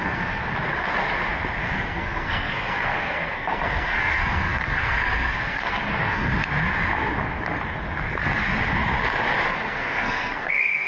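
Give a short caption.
Ice hockey skates scraping and carving on rink ice as the skater wearing the camera moves, under a steady heavy rushing of air over the microphone. A few sharp clacks, typical of sticks hitting the puck or boards, stand out above it.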